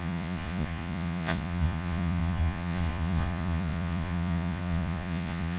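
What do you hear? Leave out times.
A vehicle engine idling with a steady low hum, with a few faint clicks scattered through it.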